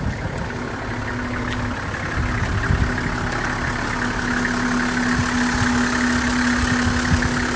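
Toyota Coaster bus's 1HZ inline-six diesel engine idling steadily, with a steady tone over the engine sound from about half a second in.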